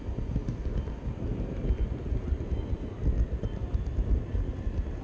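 Model train rolling along the rails, heard from a GoPro riding on the train: a steady low rumble of wheels on track, with the exhibition hall's background noise behind it.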